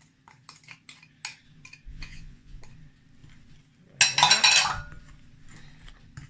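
Metal spoon stirring a thick egg and flour batter in a glass bowl, clicking and scraping against the glass, with dull knocks as the bowl shifts on the board. One longer, louder scrape comes about four seconds in.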